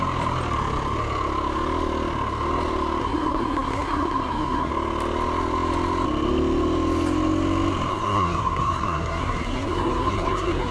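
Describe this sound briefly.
2017 KTM 250 EXC-F's single-cylinder four-stroke engine being ridden, its revs rising and falling again and again with the throttle, over a low rumble. A steady high whine runs under it throughout.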